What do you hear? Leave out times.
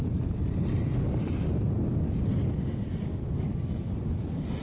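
Wind buffeting the microphone on a moving chairlift: a steady low rumble.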